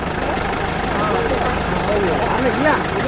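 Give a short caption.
A vehicle engine idling with a steady low rumble, with faint voices talking quietly over it.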